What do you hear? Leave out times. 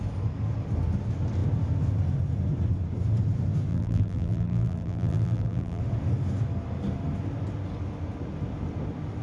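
A 71-931M Vityaz-M tram running on its rails.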